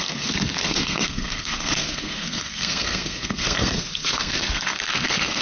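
Dry leaf litter rustling and crunching in irregular crisp crackles.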